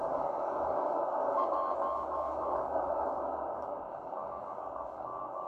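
Morse code beeps from the M12 Russian number station heard through a Tecsun shortwave receiver's speaker on 13925 kHz upper sideband: a single-pitch tone keyed on and off in stretches, with a gap in the middle, over steady band static hiss.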